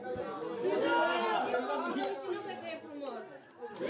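Spectators' voices in the stands: men chattering over one another, with a brief lull near the end.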